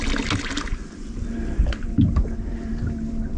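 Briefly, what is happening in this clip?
Boat live-well pump motor running with a steady hum, switched on by the helm panel, with a few sharp clicks over it.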